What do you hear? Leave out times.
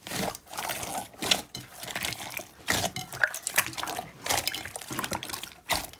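Slime being squeezed and kneaded by hand in a bowl, giving a dense, irregular run of wet squelches, pops and crackles.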